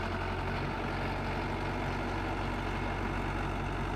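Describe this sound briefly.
Diesel engine of a YTO 4x4 tractor running as its front dozer blade pushes earth and rocks.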